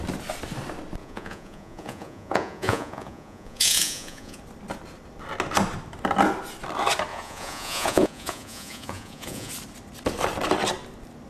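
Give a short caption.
Hands handling a cardboard camera box: irregular scrapes, knocks and rustling of cardboard as the seal is broken and the lid and inner flaps are opened.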